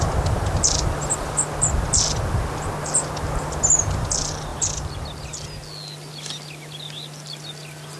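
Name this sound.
chirping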